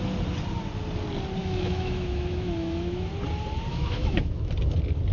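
Tesla Model X electric drive whining over tyre and road noise, heard inside the cabin. The whine falls in pitch and then rises again with road speed. A short click sounds about four seconds in.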